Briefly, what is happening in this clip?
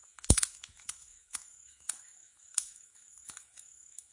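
Clicks and plastic crinkles from handling a small packet of replacement electret mics.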